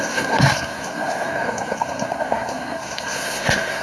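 A rugby ball is kicked with one sharp thud about half a second in. A faint run of quick, evenly spaced chirps follows, then another short knock near the end.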